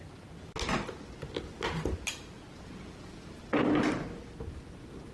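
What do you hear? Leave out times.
Pincers and a knife taking apart a shoe's old leather sole and heel: a string of sharp clicks, snaps and short scrapes as the sole is pried, cut and pulled away.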